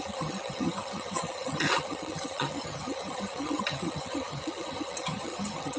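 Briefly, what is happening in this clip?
Metal knitting needles clicking lightly and irregularly against each other during hand knitting, over a faint steady hum.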